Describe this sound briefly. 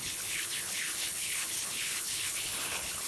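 Handheld shower spraying water onto a wet Yorkshire terrier's coat as it is rinsed.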